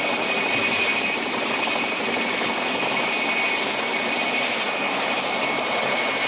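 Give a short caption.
Helicopter running steadily: a dense, unbroken engine and rotor noise with a steady high whine over it.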